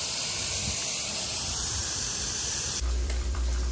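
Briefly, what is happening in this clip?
Garden hose spraying water onto asphalt roof shingles around a turbine vent: a steady hiss of spray and splashing, part of a hose test for leaks.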